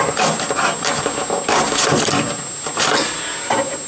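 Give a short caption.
White plastic cable gland nut being screwed down by hand around a thick black power cable.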